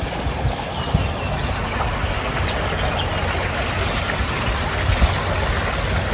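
Wind on the microphone outdoors: a steady rushing hiss with uneven low buffeting. A few faint, short, high whistles sound through it.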